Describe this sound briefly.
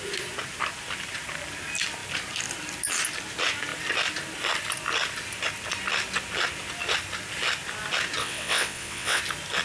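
A person eating rice and curry by hand, chewing with many short, irregular crunching and biting sounds.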